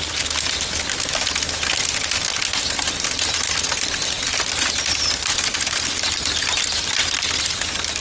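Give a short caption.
Wood campfire crackling faintly: irregular sharp pops and snaps from the burning logs, with a few faint bird calls.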